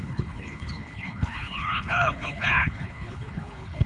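Distant raised voices shouting across a soccer field, a few calls in a row in the middle, over a low, irregular rumble and knocking on the microphone.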